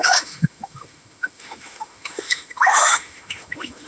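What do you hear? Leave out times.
Kayak paddle blades dipping and splashing in the water, with drips, as the kayaks are backed up. There are a few separate splashes.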